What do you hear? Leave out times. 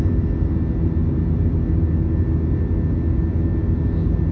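Airliner's wing-mounted turbofan engine at takeoff thrust, heard from inside the cabin: a loud, steady roar with a steady high whine over it as the plane rolls, lifts off and climbs.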